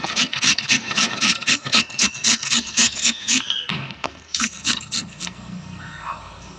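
A raw potato being grated on a stainless steel box grater: quick rhythmic rasping strokes, about four a second, that stop about five and a half seconds in.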